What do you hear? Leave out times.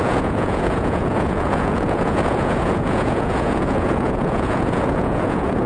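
Steady, loud wind noise buffeting the microphone of a camera riding on a road bike at speed.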